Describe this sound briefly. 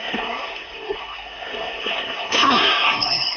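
Shallow river water sloshing and trickling as people wade through it.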